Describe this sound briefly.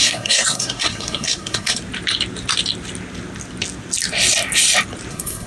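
Close-miked eating sounds: chewing with many short, wet mouth clicks and smacks.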